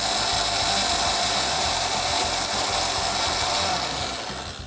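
Countertop blender motor running steadily, puréeing peeled lemon with lukewarm water, then dying away near the end.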